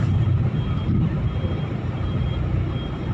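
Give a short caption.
Box truck reversing.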